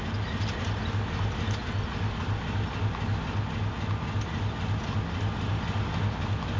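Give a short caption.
Diesel-electric locomotive engine idling: a steady, pulsing low throb.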